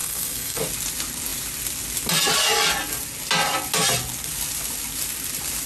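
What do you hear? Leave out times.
Fried rice sizzling on a hot steel flat-top griddle while two metal spatulas scrape and clatter on the steel as it is chopped and stirred.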